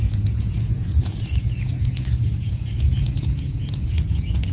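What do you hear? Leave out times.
Outdoor rural ambience: a steady low rumble with a few faint bird-like chirps.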